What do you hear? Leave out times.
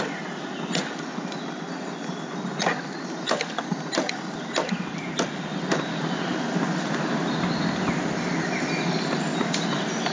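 Dry dead branches being snapped and knocked off a dead tree's pole, one at a time.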